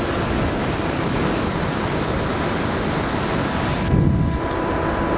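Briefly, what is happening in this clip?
Motor and propeller of a radio-controlled FPV model airplane running steadily, heard close up from the plane's own camera, with wind rushing over the microphone.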